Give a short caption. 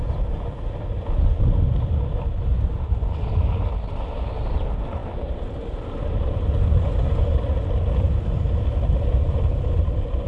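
Longboard wheels rolling fast on asphalt, a loud steady rumble mixed with wind buffeting the microphone.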